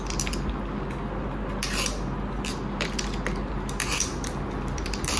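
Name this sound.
carbonated drink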